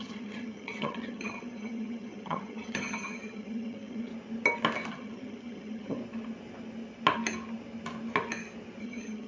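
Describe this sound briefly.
Kitchen prep sounds.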